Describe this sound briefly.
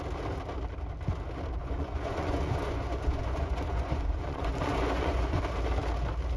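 Thunderstorm with heavy rain and wind.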